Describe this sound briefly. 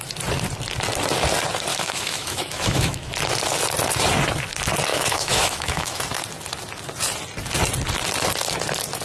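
Crunchy textured slime being pressed, spread and stretched by hand, with dense crackling and crinkling.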